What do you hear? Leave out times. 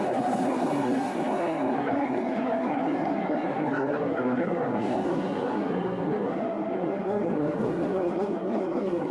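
Running sound of a JR Kyushu 103 series 1500 subseries electric train, heard from inside the motor car MoHa 103-1503.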